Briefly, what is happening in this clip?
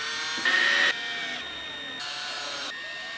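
Cordless drill driving screws through steel corner braces into pallet wood, in a series of short runs whose motor whine rises and falls in pitch as the trigger is squeezed and let off.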